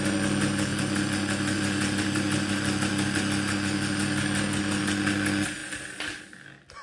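Electric motor of a partly assembled Parkside PSTK 800 D3 jigsaw running at a steady speed with a constant hum. About five and a half seconds in it is switched off and spins down to a stop.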